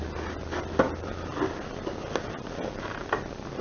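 Light clicks and rustling from handling the foam flying-saucer body as it is lifted off the quadcopter, over a steady hiss, with its motors stopped. A low hum fades out in the first second and a half.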